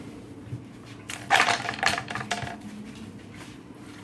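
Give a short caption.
Scattered knocks and clatter of hands, fish and a knife against a stainless-steel sink and plastic cutting board while fish are cleaned and cut. The loudest clatter.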